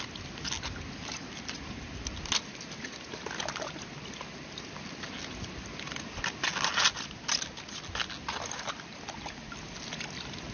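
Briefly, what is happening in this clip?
Cabbage wedges being washed by hand in a pot of water: irregular sloshing and splashing, with water trickling and dripping back into the pot.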